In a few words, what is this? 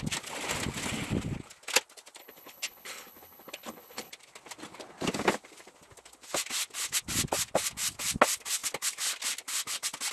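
broom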